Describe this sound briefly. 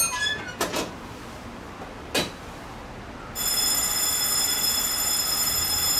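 Electric bell ringing at the cable-car station.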